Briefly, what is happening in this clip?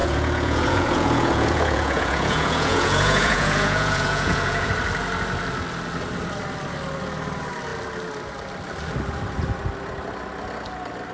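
1980 Mitsubishi FD25 diesel forklift engine running.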